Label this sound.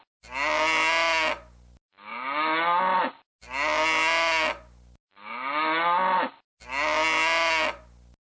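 cow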